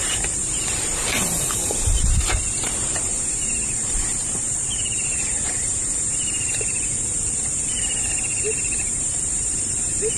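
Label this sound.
insects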